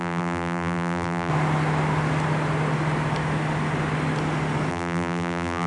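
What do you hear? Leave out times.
Cast-bronze church bells by Eschmann (1967) dying away after the ringing has stopped: a low steady hum that fades slowly.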